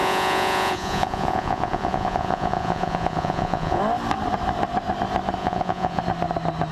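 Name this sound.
car engine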